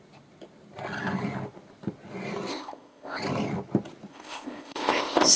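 Embossing stylus drawn along a steel ruler over cardstock, making several short scraping strokes, each under a second long, as it scores fold lines into the card.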